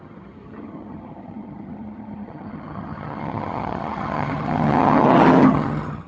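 A Porsche Panamera 4 E-Hybrid Sport Turismo approaching and passing close by. Its sound grows steadily, peaks about five and a half seconds in as it goes past, then cuts off suddenly.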